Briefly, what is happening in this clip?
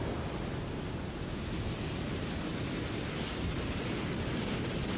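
Ocean surf washing and breaking in a steady rush that swells louder a couple of times, with some wind on the microphone.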